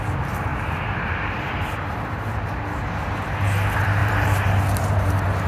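Steady low motor hum, growing louder about three seconds in.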